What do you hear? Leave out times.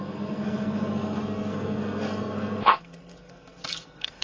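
Eggs being beaten in a ceramic bowl, with quick clinks and taps of the utensil against the bowl.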